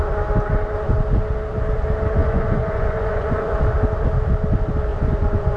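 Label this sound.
motorcycle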